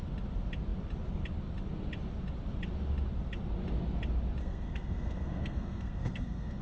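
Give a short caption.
Low, steady rumble of a car's engine and tyres heard from inside the cabin.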